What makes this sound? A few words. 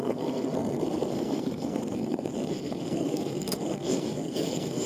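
insects, thunderstorm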